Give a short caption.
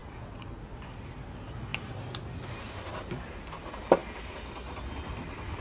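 Coloured pencil shading on sketchbook paper: a steady, scratchy rubbing of the pencil lead going back and forth.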